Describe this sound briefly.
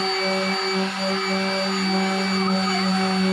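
Corded electric palm sander running steadily while sanding dried body filler on a car door: a continuous motor hum over the rough hiss of sandpaper on filler, the hum dipping briefly now and then as the pad is pressed and shifted.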